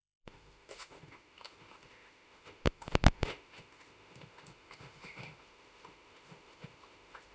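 A cat licking wet food from a small plastic cup: soft, quick, repeated wet clicks of the tongue. A quick cluster of sharp knocks comes about three seconds in.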